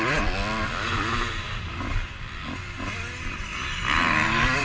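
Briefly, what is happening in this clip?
Motocross dirt bike engine revving up and down as the rider accelerates, shifts and backs off around the track, heard from a helmet-mounted camera.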